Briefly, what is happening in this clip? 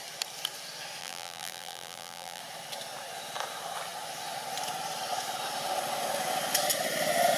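Outdoor background noise.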